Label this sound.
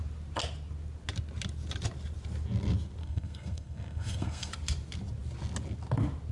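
Lego bricks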